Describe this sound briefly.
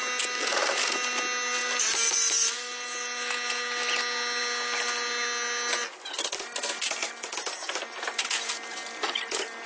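Sped-up construction sound of siding being nailed on: rapid clicking and knocking from nail-gun shots and handling of the boards, run together into a dense patter.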